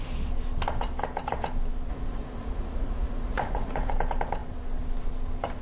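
Computer keyboard keys tapped in two short quick runs of clicks and then once more, over a steady low hum, with a brief soft rush of noise near the start.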